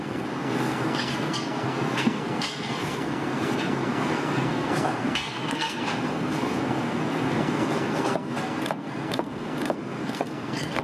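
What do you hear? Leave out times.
Busy restaurant kitchen work.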